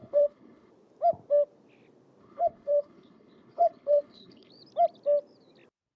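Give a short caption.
Male common cuckoo calling its two-note 'cuck-oo'.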